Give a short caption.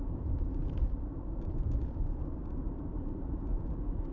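A moving car heard from inside the cabin: a steady low rumble of engine and tyres on the road.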